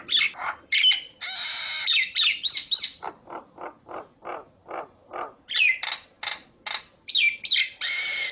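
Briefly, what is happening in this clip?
Common myna (jalak nias) singing: a varied run of rapid chattering clicks, harsh squawks and whistled notes, in bursts with short pauses between.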